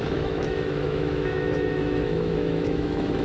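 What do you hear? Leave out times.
Vespa scooter engine running steadily at cruising speed, with wind and road noise.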